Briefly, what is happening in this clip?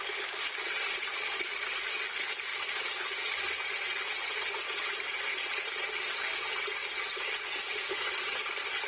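A mountain stream flowing over rocks.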